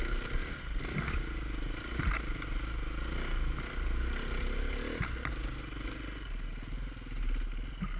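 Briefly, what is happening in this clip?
Enduro dirt bike's engine running and revving up and down along a rough trail, with knocks and clatter from the bike.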